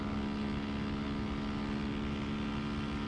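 Honda CB300F Twister's single-cylinder engine, fitted with a tuned camshaft, held at high revs at full speed: a steady, unchanging drone, with wind rushing over the microphone.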